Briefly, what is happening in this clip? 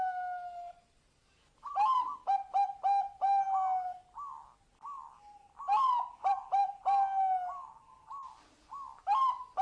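Zebra doves of the Bangkok perkutut strain singing: phrases of rapid staccato cooing notes, each opening on a higher note and dropping into a fast run of lower 'kok' notes.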